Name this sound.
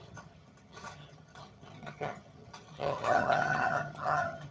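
rooster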